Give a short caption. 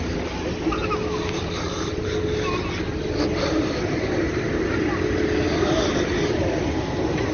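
Outdoor parking-lot ambience: a steady low rumble like traffic.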